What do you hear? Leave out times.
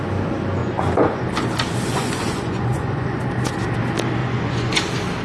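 Cardboard gift box being opened and its contents handled: a few sharp knocks and taps.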